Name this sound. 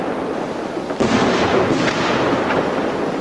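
fireworks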